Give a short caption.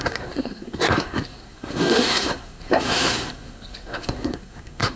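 Utility knife slitting packing tape along the seam of a cardboard box, with the tape tearing and the blade scraping over the cardboard.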